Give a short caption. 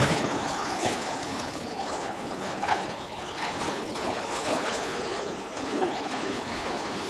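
Radio-controlled 1:10 short course trucks racing around a track: a dense, continuous running noise of motors and tyres, with scattered sharp knocks as the trucks hit the track or each other.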